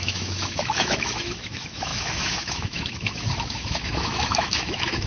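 Shallow muddy water stirred by wading legs and groping hands: scattered small splashes and trickling, uneven and irregular.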